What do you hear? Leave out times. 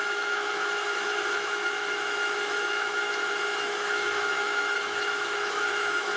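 Brushless electric motor driving a gear-type oil pump on a test bench, running steadily. It makes a constant multi-tone whine over a hiss.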